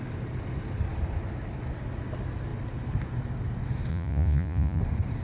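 Low, steady outdoor background rumble with a few faint ticks about four and a half seconds in.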